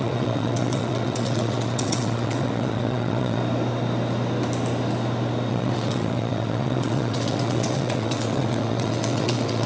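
Light typing on a laptop keyboard, short runs of key clicks that are busiest in the last few seconds, over a steady low hum.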